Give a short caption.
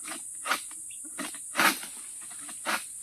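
A long-poled harvesting sickle (egrek) knocking and scraping among the fronds and fruit bunch high on an oil palm. There are scattered sharp knocks, two longer stretches of rustling leaves, and a steady high drone of insects throughout.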